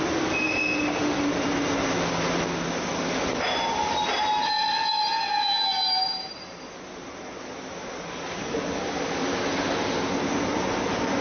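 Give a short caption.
Tobu 634-type electric train braking to a stop in an underground station: a motor whine falling steadily in pitch.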